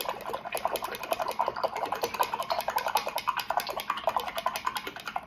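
Paintbrush being scrubbed and swished quickly in a small cup, a fast run of small clicks and clinks that stops abruptly near the end.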